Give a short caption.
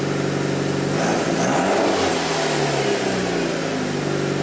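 Mitsubishi Lancer Evolution 9's 4G63 turbocharged four-cylinder engine idling steadily through a freshly fitted test pipe in place of the catalytic converter, so the exhaust runs catless.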